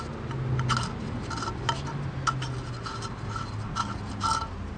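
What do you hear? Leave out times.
Hard plastic parts of a Jandy variable-speed pool pump clicking, tapping and rubbing against each other as they are handled and fitted together.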